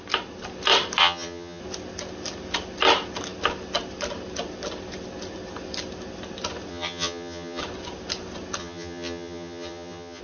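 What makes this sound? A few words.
kitchen utensils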